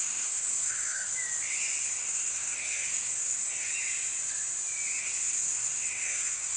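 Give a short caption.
Summer outdoor ambience: a steady, high-pitched insect drone with birds calling in short chirps throughout.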